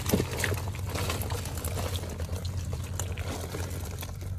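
Hands rummaging through a wet heap of live fish and snail shells on a net make scattered small wet clicks, crackles and rustles.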